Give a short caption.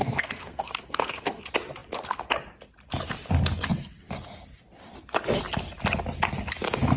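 Bulldog eating, chewing and smacking its lips over a ball of minced meat, in an irregular run of bites and licks.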